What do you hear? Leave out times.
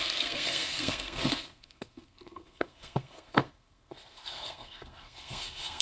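Cardboard box being handled and opened.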